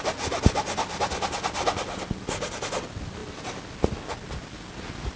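A paintbrush scrubbing paint onto a stretched canvas in quick back-and-forth strokes, about eight a second, for some three seconds before stopping. A couple of light knocks, likely the brush or hand against the canvas or easel.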